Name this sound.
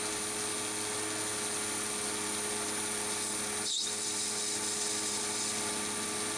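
lathe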